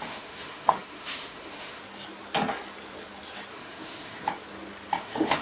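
Wooden spoon stirring mustard paste into chicken in a frying pan: faint, scattered scrapes and knocks of the spoon against the pan, the sharpest about a second in and a small cluster near the end.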